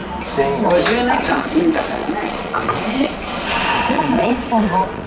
Japonia, Tōkyō-to, Taitō-ku, Asakusa, サニー - sunny cafe
inside a small cafe in Asakusa. most of the interior are clocks ticking constantly. owner talking to local customers. customers reading newspapers and talking. tv show and commercials above. (roland r-07)